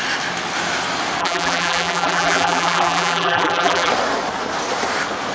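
Motor vehicle noise, a steady rumbling hum that swells to its loudest about two and a half to three and a half seconds in and then eases off.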